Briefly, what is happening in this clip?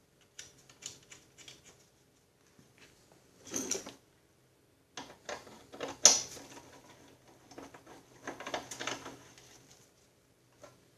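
Light metal clicks and rattles of an L-shaped hex key turning a fender bolt in a Snapper rear-engine rider's steel frame. They come in short clusters with quiet gaps between.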